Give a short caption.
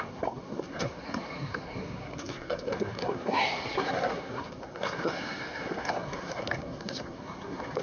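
Water lapping against a small boat's hull.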